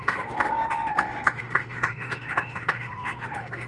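An audience clapping, with a few voices calling out over the applause.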